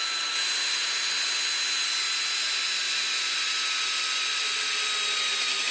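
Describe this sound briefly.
Ridgid circular saw with a new 60-tooth Diablo blade cutting through 1.5-inch rubberwood butcher block.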